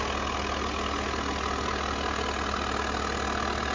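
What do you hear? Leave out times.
Heavy diesel machinery engines running under load.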